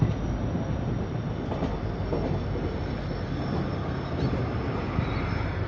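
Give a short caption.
Diesel-hauled express train running along the track, heard from inside a passenger coach.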